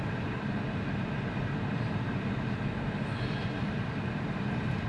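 Steady low vehicle rumble heard inside a car cabin, unchanging throughout.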